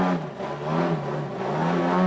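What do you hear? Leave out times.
Giant-scale RC Yak-55 aerobatic plane's engine and propeller running in flight.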